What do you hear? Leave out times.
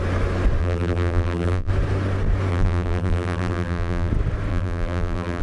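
Honda GL1500 Gold Wing motorcycle riding at road speed: steady engine drone mixed with rushing wind on the microphone.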